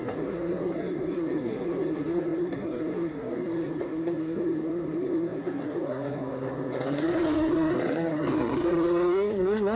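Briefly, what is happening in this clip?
Yamaha Banshee's twin-cylinder two-stroke engine heard from the quad being ridden.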